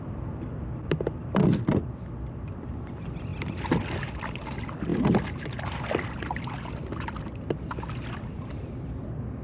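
A few sharp knocks on a plastic kayak, then water splashing and sloshing with scattered clicks as a fish is put into a mesh keeper net hanging over the side in the water. The knocks are the loudest sounds.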